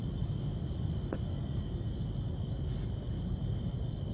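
Insects chirring steadily over a low background rumble, with a single sharp knock about one and a half seconds in.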